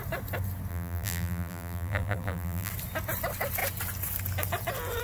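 Backyard hens clucking with short, scattered calls as they come to feed, with a longer drawn-out call about four and a half seconds in.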